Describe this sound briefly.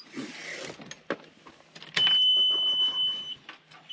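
Door latch clicks and knocks as the semi truck's cab is entered.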